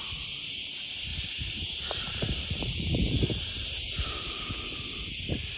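Cicadas buzzing in a steady, high-pitched chorus, with an irregular low rumble on the microphone underneath.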